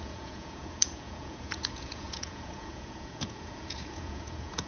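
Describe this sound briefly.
Small irregular metallic clicks and scratches from a Peterson .018 Hook 3 and a .040 pry-bar tension tool working the pin stack of an American Lock 1100 padlock. Some clicks come singly and some in quick clusters: pins setting at the shear line under tension.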